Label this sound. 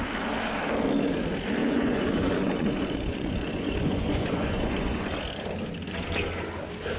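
bicycle tyres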